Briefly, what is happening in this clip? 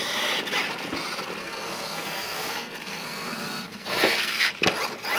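Scale RC monster truck's motor and drivetrain whining, the pitch rising and falling with the throttle, with tyres scrabbling on loose dirt.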